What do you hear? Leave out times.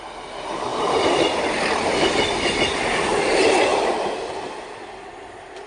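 Class 158 diesel multiple unit passing close by.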